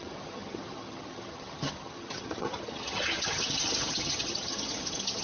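Water squeezed out of wet sawdust and newspaper pulp squirting from the chamber of a homemade lever-operated briquette press, hissing and spattering; it starts about two and a half seconds in, after a couple of knocks.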